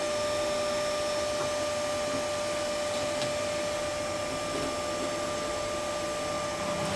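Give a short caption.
Vacuum cleaner running with a steady whine.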